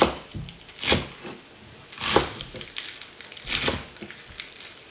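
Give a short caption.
Chef's knife chopping spring onions on a wooden chopping board.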